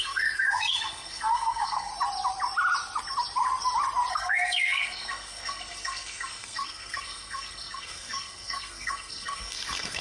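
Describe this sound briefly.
Birds chirping and warbling in several bursts of calls, over a steady high-pitched hum.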